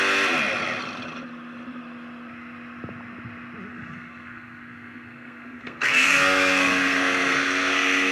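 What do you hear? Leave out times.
DeWalt corded jigsaw running as it cuts through plywood, a loud whine with a rattle.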